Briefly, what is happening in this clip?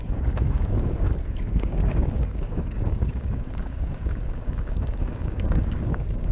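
Mountain bike riding over a rocky, gravelly singletrack: constant wind rumble on the microphone with the tyres crunching over stones and the bike rattling and knocking over the rocks.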